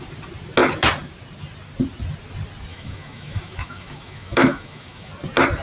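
A few sharp, faint computer mouse clicks spaced a second or more apart, made while selecting lines of code, with a quicker run of clicks near the end.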